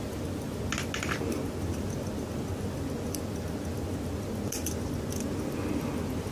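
A few light metallic clicks over near silence: steel tweezers touching the movement and case of a vintage Ricoh automatic wristwatch. There is a quick cluster about a second in, and the sharpest click, a double one, comes about two-thirds of the way through.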